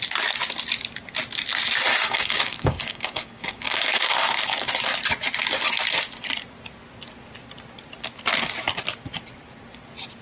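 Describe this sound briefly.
Trading cards clicking and sliding against each other as they are handled.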